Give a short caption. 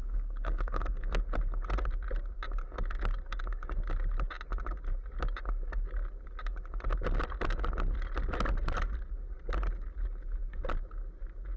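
A bicycle ridden over a bumpy dirt trail covered in dry leaves, heard through an SJ4000 action camera mounted on the bike: a constant low rumble of vibration and wind on the microphone, the hiss and crunch of tyres rolling through the leaves, and frequent clattering knocks and rattles as the bike jolts over bumps.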